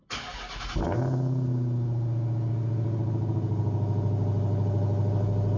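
Car engine starting: a short whir from the starter, then the engine catches with a loud burst about half a second in and settles into a steady idle.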